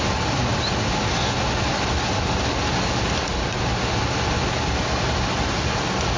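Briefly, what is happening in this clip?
Trane gas furnace blower running steadily.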